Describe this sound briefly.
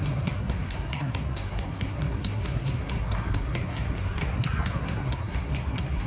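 Spoon beating batter in a small bowl: a rapid, even clinking of the spoon against the bowl, with a couple of sharper knocks.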